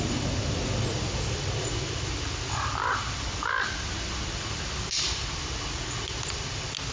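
A crow cawing twice in quick succession midway through, over a low steady rumble, followed by a few sharp clicks.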